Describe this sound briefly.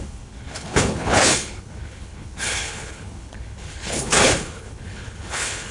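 A karateka performing the Unsu kata: about eight short, sharp bursts of gi snapping and forceful breath with each strike and stance.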